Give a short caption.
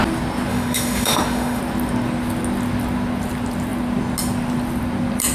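Chopsticks clinking against a ceramic bowl as raw pork cubes are stirred with salt and pepper.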